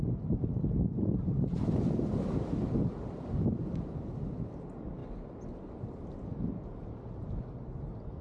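Wind buffeting a handheld action camera's microphone while a hydrofoil surfboard rides over the water, with water rushing beneath. A brief hiss rises about two seconds in and lasts about two seconds, and the rush settles quieter from about four seconds in.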